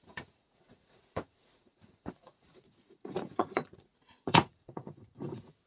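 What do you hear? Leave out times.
Irregular sharp clicks, clinks and knocks of hard objects being handled and struck together.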